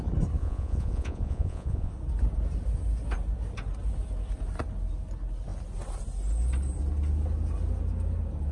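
Low engine and road rumble of an open-air tour truck driving over a sandy track, heard from its rear seating, with scattered knocks and rattles. The rumble grows louder about two-thirds of the way through.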